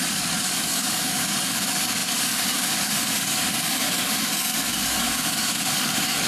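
Small gas turbine of a scale EC-145 model helicopter running with its rotors turning on the ground: a steady rushing noise with a thin, very high whine that slowly rises in pitch, the whole sound growing gradually louder.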